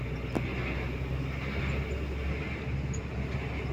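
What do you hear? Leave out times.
A vehicle's engine running steadily with road noise as it travels, a low hum under a constant rush.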